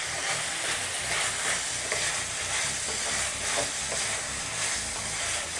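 Mutton pieces frying in oil and masala in a pan, sizzling steadily while a wooden spatula stirs and turns them, with soft scraping. The meat is being dry-fried until the masala dries out.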